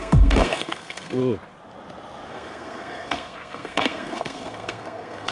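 Skateboard on a concrete bowl: a few sharp clacks of the board, about four spread over several seconds and the loudest past the middle, with faint rolling noise between them.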